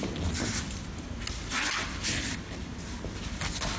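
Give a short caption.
Cardboard boxes being handled.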